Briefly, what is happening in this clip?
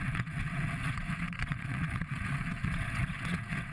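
Skis running fast over groomed snow, with wind rushing over a camera mounted low on the ski: a loud, steady rushing hiss.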